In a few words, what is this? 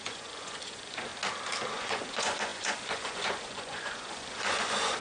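body movement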